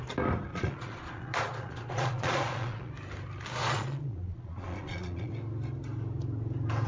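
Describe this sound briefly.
Thin aluminium sheet being handled: it crackles, flexes and clatters against its steel frame and the tile floor in a run of irregular bursts, with a few sharp clicks before.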